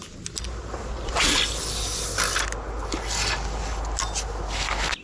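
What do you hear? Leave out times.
Handling noise from a spinning rod and reel.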